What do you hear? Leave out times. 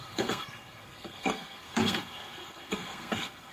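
Metal kitchen tongs clinking and knocking against a stainless steel frying pan as donuts frying in oil are turned: a handful of sharp clicks.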